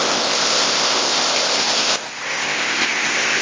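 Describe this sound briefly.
Shallow creek flowing over stones.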